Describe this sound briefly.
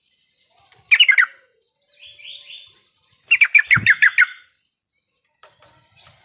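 Yellow-vented bulbul singing.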